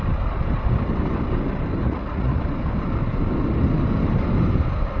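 Steady low rumble with wind buffeting the microphone.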